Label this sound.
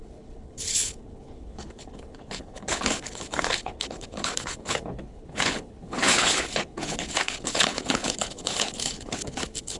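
fabric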